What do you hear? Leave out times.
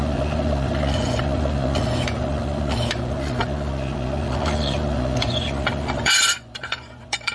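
A few clinks of tooling.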